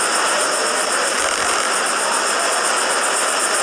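Launch-pad ambient sound on the live broadcast feed: a steady hiss with a fast, high-pitched pulsing chirr over it.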